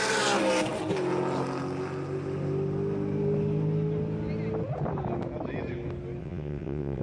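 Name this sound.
race car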